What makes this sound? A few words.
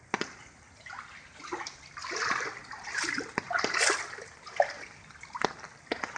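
wading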